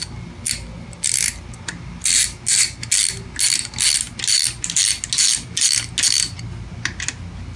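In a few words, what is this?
ratchet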